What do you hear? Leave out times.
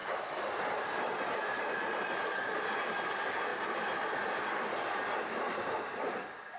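Japanese railway crossing bell ringing, a steady quick repeating ding while the barrier is down.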